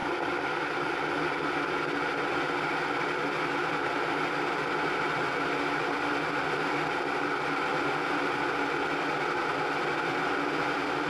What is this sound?
Sound effects > Objects / House appliances
Electric kettle bought to boil, picked up, and used for tea
kettle, kitchen